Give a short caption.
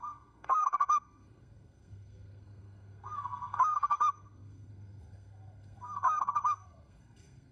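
Zebra dove (perkutut) cooing.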